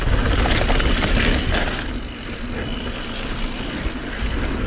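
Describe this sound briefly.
Mountain bike ridden down a dirt bike-park flow trail: continuous tyre rumble with irregular rattles and knocks from the bike over bumps, and wind rushing on the microphone.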